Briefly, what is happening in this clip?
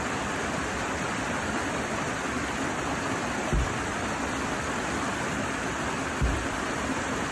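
Small mountain stream splashing steadily down a cascade of boulders into a shallow pool, a constant rush of water.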